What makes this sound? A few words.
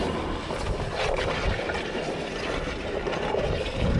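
impact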